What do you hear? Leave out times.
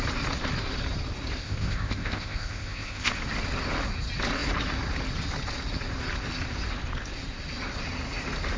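Mountain bike rolling fast down a dirt singletrack, with a steady wind rumble on the action-camera microphone and the tyres running over dirt. Now and then the bike knocks and rattles over bumps.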